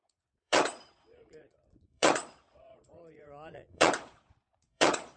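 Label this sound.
pistol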